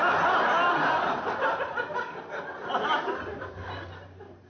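Studio audience laughing loudly, the laughter dying away over the last couple of seconds.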